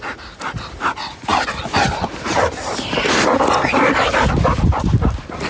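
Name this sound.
dog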